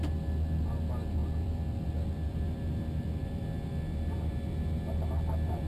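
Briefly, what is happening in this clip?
Airbus A320-family airliner heard from inside the cockpit on takeoff and initial climb: the jet engines run steadily at takeoff thrust under a loud, continuous low rumble and rush of air.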